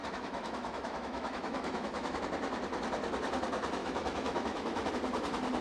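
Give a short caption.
Harz narrow-gauge steam locomotive hauling a passenger train, its rapid exhaust beats growing louder as it approaches.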